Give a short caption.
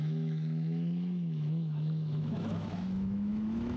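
Lamborghini Murciélago LP670-4 SV's V12 through a Reiter exhaust, idling steadily.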